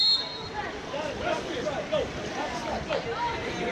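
A referee's whistle blows one short, high blast right at the start, over spectators chattering and calling out around the pool.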